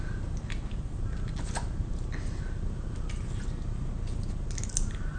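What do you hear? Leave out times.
Blue slime squeezed and worked in the hands, giving irregular small squishy clicks and pops over a steady low hum.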